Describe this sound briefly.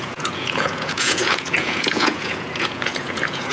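Close-miked chewing of grilled marinated pork ribs: a steady run of small wet mouth clicks.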